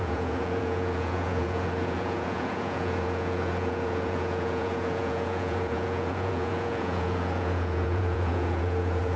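Bobcat S130 skid-steer loader's diesel engine running steadily while it carries and lifts a bucket of feed.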